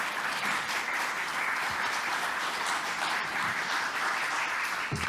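Audience applauding, a dense steady clapping that begins to die away at the very end.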